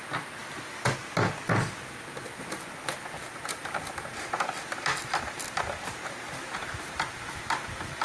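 Knocks and clicks from a screwdriver and hands working on a speaker cabinet's mid-range horn while it is being screwed in: three loud knocks in quick succession about one and a half seconds in, then scattered lighter ticks and taps.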